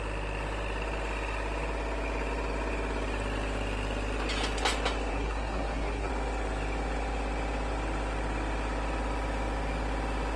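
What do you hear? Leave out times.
Kubota L2501 compact tractor's three-cylinder diesel engine running steadily while the loader works the grapple, with a few sharp knocks.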